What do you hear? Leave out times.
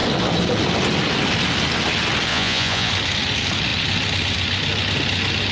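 Land Rover engine running as the vehicle drives up close.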